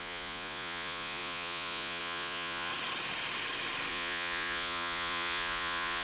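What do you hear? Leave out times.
Homemade magnetic motor prototype running: a subwoofer pulsing back and forth, switched by a polarity switch, drives rare-earth magnet reciprocators that turn the magnet rotors on their shaft in a wooden frame. The mechanical running sound grows steadily louder as the motor speeds up.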